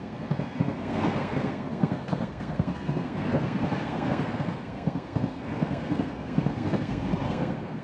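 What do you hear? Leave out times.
Express train's passenger coaches rushing past at high speed: a steady loud rumble with rapid clattering of wheels over the rail joints.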